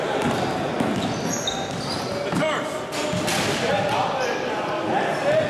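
Basketballs bouncing on a hardwood court, with several sharp knocks over a steady background of voices echoing in a large gym.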